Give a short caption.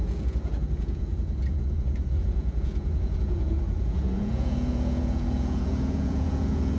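GAZ-66 truck's engine running under load as the truck drives over rough stony ground, heard from inside the cab, with a constant deep rumble.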